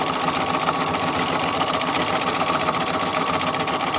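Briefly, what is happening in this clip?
Domestic sewing machine running steadily at speed, free-motion quilting through a padded mini quilt, with fast, even needle strokes and a steady motor whine.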